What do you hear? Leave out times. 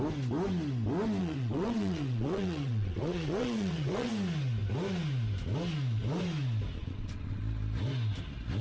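2021 Kawasaki ZX-10R inline-four revved again and again through a stainless steel Akrapovic full race exhaust, the pitch rising and falling with each quick throttle blip, loud and raspy.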